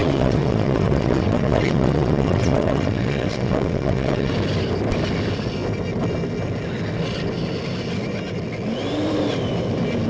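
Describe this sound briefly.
Electric ducted fans of an RC F-14 Tomcat model, heard from the onboard cockpit camera.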